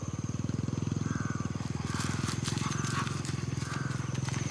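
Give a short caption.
Outdoor dusk ambience: faint, distant children's voices with a steady high insect tone.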